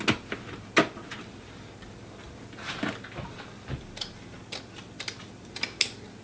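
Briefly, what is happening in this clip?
Scissors snipping through stainless steel window screen.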